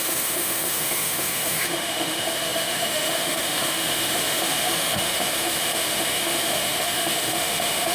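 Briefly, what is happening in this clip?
Sawmill band saw running and cutting lengthwise through a banyan log: a steady machine drone with a strong hiss from the blade in the wood. The hiss shifts in level a few times as the log is fed.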